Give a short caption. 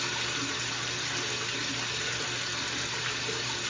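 Bathroom sink tap left running, a steady, even rush of water.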